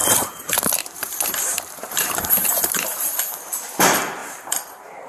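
Knocks, clicks and metal jingling as a heavy steel door is opened and walked through, with the loudest knock about three and a half seconds in.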